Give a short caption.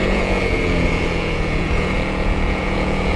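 Honda CRF300L's single-cylinder engine pulling the bike along a dirt trail, its pitch rising and falling with the throttle and the bike ridden below full throttle.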